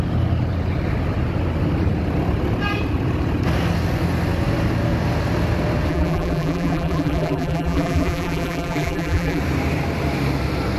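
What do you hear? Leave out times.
City street traffic heard from a moving vehicle: steady engine and road rumble from jeepneys, motorcycles and buses.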